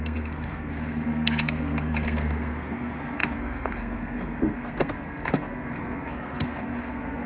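Small scattered clicks and scrapes of a plastic window tilt latch and its screws being handled and pressed into place on a vinyl sash, over a low steady hum.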